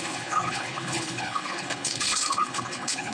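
Stiff white cardstock being handled and folded on a cutting mat: paper rustling and scraping with a few sharp clicks, and a louder rustle a little past halfway.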